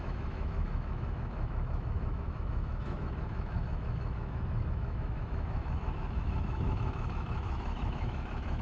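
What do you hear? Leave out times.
International DT466 7.6-litre inline-six diesel idling steadily.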